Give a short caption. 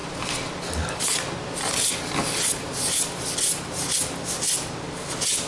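Magic.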